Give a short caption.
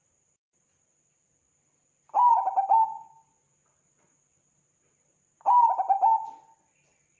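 Zebra dove (perkutut) cooing.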